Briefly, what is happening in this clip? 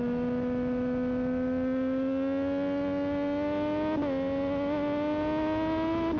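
Sport motorcycle engine running while under way.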